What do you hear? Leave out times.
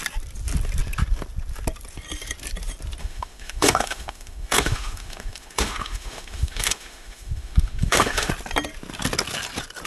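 Axe chopping and splitting old firewood rounds, the wood cracking and breaking apart. A long run of irregular sharp chops.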